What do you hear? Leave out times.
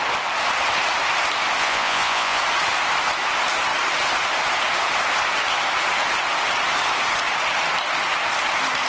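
Audience in a large hall applauding steadily, starting abruptly.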